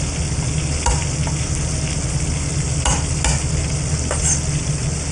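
Large kitchen knife knocking on a wooden cutting board while smashing and roughly chopping garlic cloves: four sharp knocks, two of them close together about three seconds in. Underneath, a steady sizzle of chicken browning in a pan.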